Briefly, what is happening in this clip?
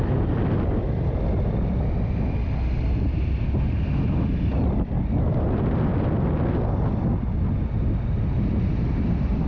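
A vehicle on the move.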